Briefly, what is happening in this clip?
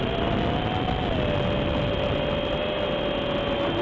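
Racing quadcopter's Cobra 2204 2300kv brushless motors spinning Dalprop 5040 three-blade props in flight.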